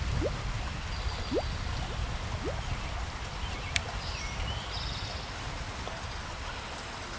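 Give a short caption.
Hula popper topwater lure popping on the pond surface as it is twitched back.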